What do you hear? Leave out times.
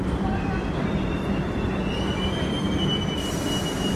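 New York City subway 1 train pulling into a station: a steady loud rumble of the cars running past.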